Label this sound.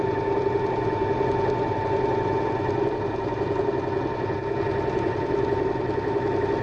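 sewing machine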